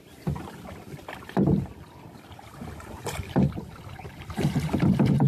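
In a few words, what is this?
boat pole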